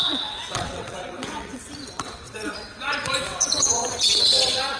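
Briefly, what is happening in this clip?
A basketball bouncing a few times on a wooden sports-hall court, each bounce a sharp thud, amid voices carrying through the hall's echo.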